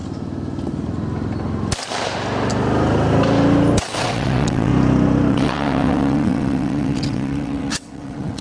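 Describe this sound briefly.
Shotgun reports at clay targets.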